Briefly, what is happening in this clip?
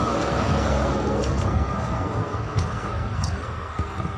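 A rubber inner tube rubs and gives a few light knocks as it is worked by hand inside a truck tyre on its steel rim.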